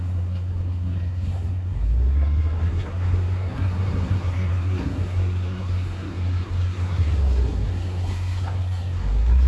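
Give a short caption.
Heavy diesel engine of a wheel loader running under load as it pushes stone into the water, revving up and back down a few times with a rising-and-falling whine, over the engine of a dump truck drawing up behind it. A few sharp knocks stand out.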